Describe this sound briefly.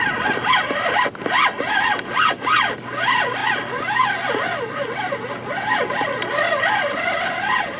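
Fishing reel being cranked as a rockfish is reeled up from the bottom, its gears whining in a pitch that wavers up and down and pulses with each turn of the handle.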